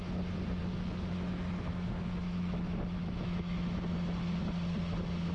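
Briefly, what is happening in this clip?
A vehicle's engine running while under way, with wind noise on the microphone.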